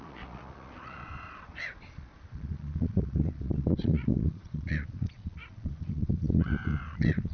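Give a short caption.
Wind buffeting the microphone in gusts.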